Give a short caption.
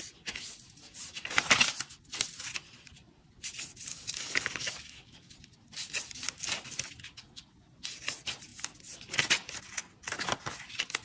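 A 15 cm square sheet of origami paper being folded by hand.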